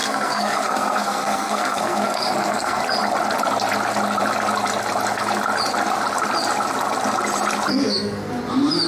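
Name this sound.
boiling pot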